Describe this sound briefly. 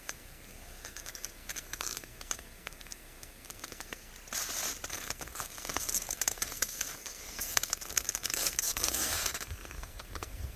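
Moose at a snowy salt lick crunching and scraping close to the microphone. A few faint clicks come first.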